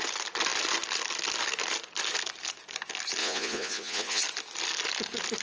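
Empty foil-lined snack bag crinkling continuously as hands turn it inside out and work it open.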